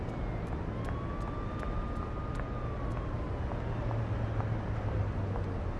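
Water splashing and churning as several people wade through a muddy stream, with a steady low rumble and scattered small splashes and drips.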